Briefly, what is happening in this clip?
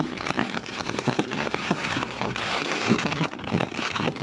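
Ground-launched fireworks spraying sparks, with a continuous crackle: a steady hiss packed with rapid small pops.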